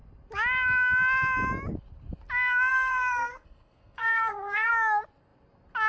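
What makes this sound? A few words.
cat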